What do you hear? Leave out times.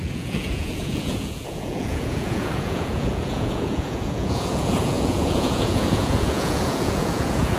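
Atlantic Ocean waves breaking and washing up the beach, the sound rising and falling as several waves come in.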